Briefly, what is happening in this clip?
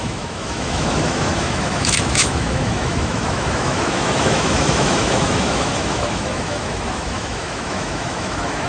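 Sea waves washing against shore rocks, a steady rushing noise that swells and eases.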